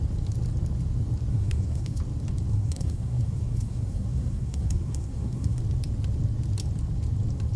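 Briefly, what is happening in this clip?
Wood fire burning in a fireplace: a steady low rumble with frequent sharp crackles and spits.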